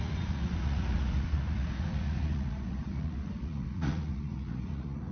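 A motor vehicle's engine running steadily, a low drone with no rise or fall in pitch. A single sharp click about four seconds in.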